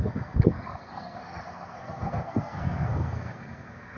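Wind buffeting the microphone in uneven gusts, strongest in the first second and again near the end, over a faint steady wash of distant street traffic.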